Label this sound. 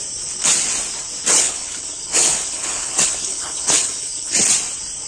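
crickets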